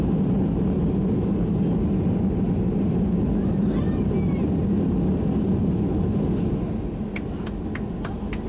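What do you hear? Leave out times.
Cabin noise of a Boeing 757-200 during its landing rollout: a loud, steady engine and runway roar with a low hum.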